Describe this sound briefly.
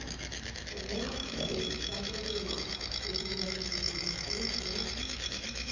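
Several metal chak-pur funnels being rasped with metal rods to trickle coloured sand onto a Tibetan sand mandala: a steady, high-pitched scratchy grating with a ringing edge.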